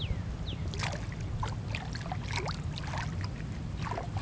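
Small, irregular splashes and drips of shallow pond water as a hand lets a sunfish go and dips into the water.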